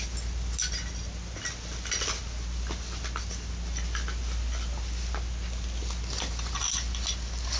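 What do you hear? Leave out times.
Handling noise of medals and their ribbons being packed into a box.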